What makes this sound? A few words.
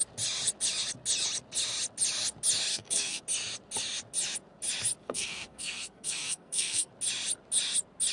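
nestling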